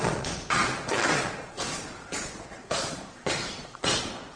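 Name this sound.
footsteps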